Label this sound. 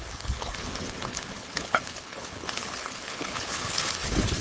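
frying onions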